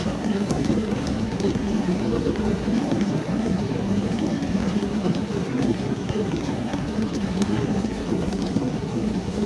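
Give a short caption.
Rain falling steadily on a car's windscreen, heard from inside the car: a dense, even patter of drops over a low, steady rumble.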